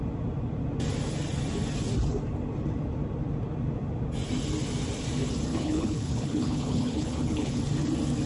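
Bathroom sink tap running, water streaming into the basin; the flow sounds fuller from about four seconds in.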